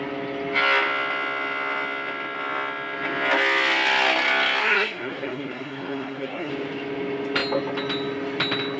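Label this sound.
forge blower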